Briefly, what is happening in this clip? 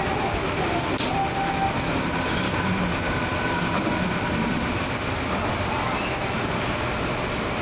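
Crickets trilling steadily, a continuous high-pitched pulsing chirr.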